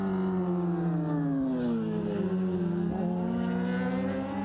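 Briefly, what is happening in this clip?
Superbike race motorcycles at full racing pace passing one after another.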